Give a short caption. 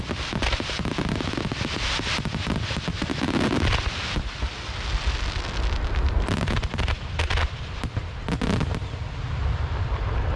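Star mine fireworks barrage: a dense, rapid stream of shell launches and bursts going off almost on top of one another, with deep booms.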